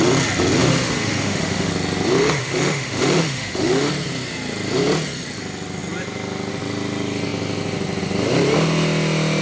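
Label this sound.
motorcycle engine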